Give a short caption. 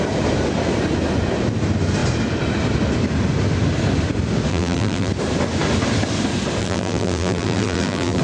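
Freight train cars rolling past at close range: a steady, loud rumble of steel wheels on the rails, with scattered clicks as the wheels pass over rail joints.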